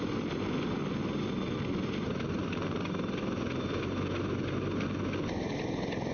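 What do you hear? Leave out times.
CH-53 heavy-lift helicopters running, a loud, steady noise of rotors and turbine engines with a faint whine on top.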